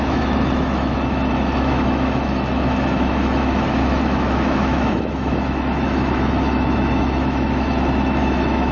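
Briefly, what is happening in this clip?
Caterpillar 3126 inline-six turbo diesel of a Freightliner FL80 truck idling steadily.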